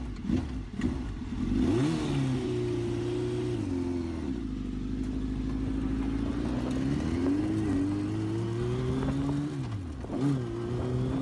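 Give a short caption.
Off-road rally buggy's engine revving and accelerating.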